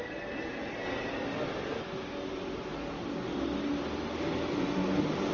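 Merseyrail Class 507 electric multiple unit running into an underground platform, its rumble growing louder about three and a half seconds in as it draws near.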